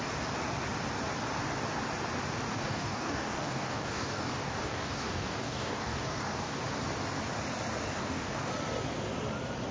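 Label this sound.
river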